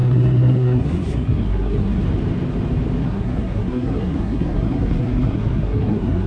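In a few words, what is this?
car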